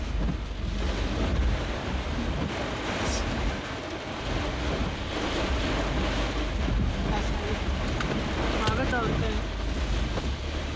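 Heavy rain beating on a car's roof and windscreen, heard from inside the cabin, with wind and a steady deep rumble underneath.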